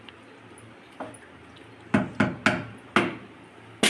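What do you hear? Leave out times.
Wooden spatula stirring a thick curry in an aluminium pressure cooker, knocking and scraping against the pot.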